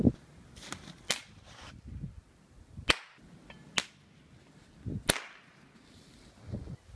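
Gunshots: about five sharp single cracks, irregularly spaced a second or two apart, following a heavy dull thump right at the start, with softer thuds between them.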